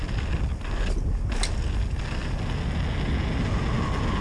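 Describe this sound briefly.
Wind buffeting the camera microphone during a fast downhill mountain-bike descent, over a low rumble of tyres on a dirt trail, with a few sharp rattles from the bike.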